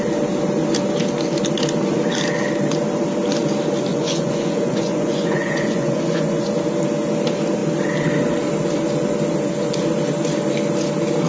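Fillet knife slicing down a king salmon's back to free a fillet, the blade making small crunching and clicking sounds through flesh and rib bones, with a few brief squeaks. A steady low hum runs underneath.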